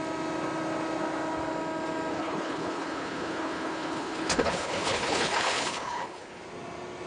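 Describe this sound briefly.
A cart tipper's powered lift runs with a steady hum as it raises a bin loaded with about 800 pounds of paper and tips it into a stationary compactor.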